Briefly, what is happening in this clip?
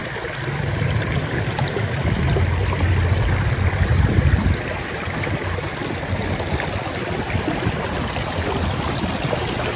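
Shallow creek water running steadily over rocks in a riffle, with a low rumble that comes and goes.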